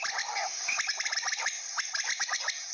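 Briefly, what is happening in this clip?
Quail calling.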